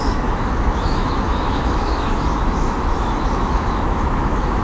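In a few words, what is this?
traffic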